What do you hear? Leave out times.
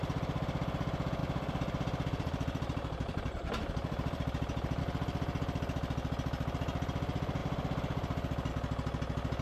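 Bolens riding mower's engine running steadily at idle on two-stroke mix dribbled by hand into the intake, its fuel tank dry. It runs evenly with no knocks or odd noises, which the owner takes for a healthy engine.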